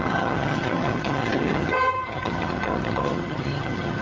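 A single short vehicle horn toot about two seconds in, over a steady low engine hum and scattered knocks of footsteps on a steel ramp.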